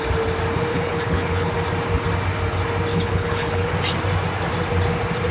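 Hydraulic system of an Altec bucket truck boom whining in one steady tone over the Ford F450's idling engine as the boom arm articulates upward. The whine stops with a sharp click about five and a half seconds in.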